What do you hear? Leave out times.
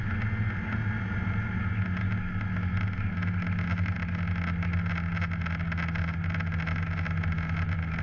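ATV (quad bike) engine running steadily under way, heard from a camera on its front rack.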